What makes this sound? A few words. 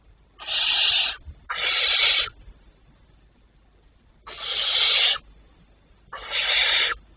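owl chick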